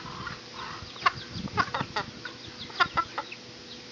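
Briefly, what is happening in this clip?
Farmyard fowl calling: a steady stream of short clucks and chirps from a mixed flock of chickens, guinea fowl and turkeys.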